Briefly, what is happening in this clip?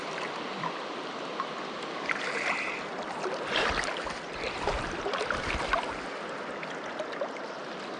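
River water flowing steadily over stones, a continuous rushing.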